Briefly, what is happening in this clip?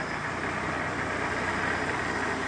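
Vintage buses' diesel engines running as the buses manoeuvre and pull away, with the engine note rising and falling as they accelerate through the gears.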